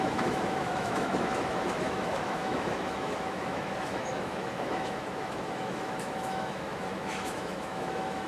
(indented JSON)
{
  "title": "Ostkreuz Station construction from elevated walkway",
  "latitude": "52.50",
  "longitude": "13.47",
  "altitude": "36",
  "timezone": "GMT+1"
}